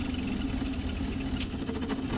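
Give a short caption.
VzBot high-speed 3D printer running a print: a steady mechanical hum and whir.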